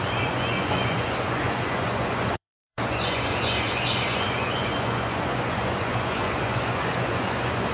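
Outdoor ambience: a steady rushing noise with a low hum underneath, and birds chirping now and then. It drops out to silence for a moment about two and a half seconds in.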